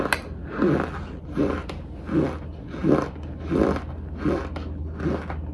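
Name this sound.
chewing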